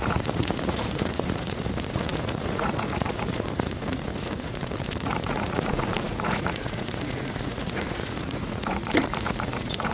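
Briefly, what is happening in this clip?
Flames burning on a crashed die-cast toy convertible: a steady flutter of fire with scattered small crackles and ticks.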